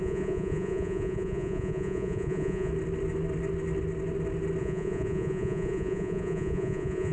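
Steady low rumble with a constant two-tone hum in the background of an air traffic control radio recording, between transmissions.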